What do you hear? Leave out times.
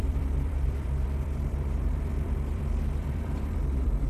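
Car engine and road noise heard from inside the cabin on a dashcam.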